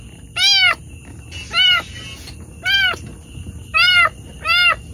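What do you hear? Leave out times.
A pregnant cat in labour meowing over and over.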